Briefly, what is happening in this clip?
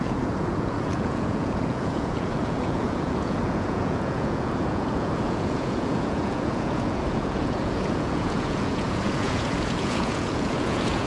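Pacific Ocean surf washing steadily onto the beach, a constant rush, with wind on the microphone.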